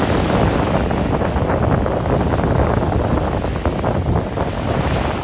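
Wind buffeting the microphone: a steady, deep rumbling noise with no distinct events.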